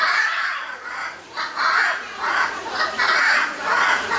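Hyacinth macaws squawking: a run of harsh, raspy calls, about two a second.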